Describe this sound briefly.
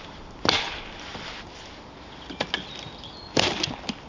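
Dead sticks snapping as firewood is broken up by hand and underfoot.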